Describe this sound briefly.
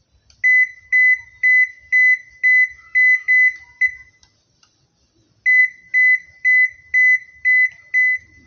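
Toshiba AW-9770S washing machine's control panel beeping during the button-combination reset for an E71 error.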